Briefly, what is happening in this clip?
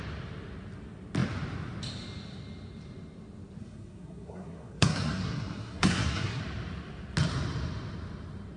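Basketball bouncing on a hardwood gym court.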